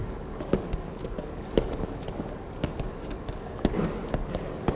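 Juggling balls being caught in the hands, a steady run of soft slaps about three a second, as three balls are juggled in the 612 siteswap pattern.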